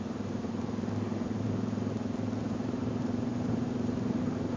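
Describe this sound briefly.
Honda XL250 Degree's single-cylinder four-stroke engine running steadily while riding, over a haze of wind and road noise.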